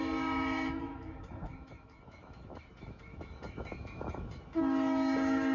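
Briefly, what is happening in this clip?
Diesel locomotive horn on an approaching train sounding two long blasts of several tones at once for a grade crossing.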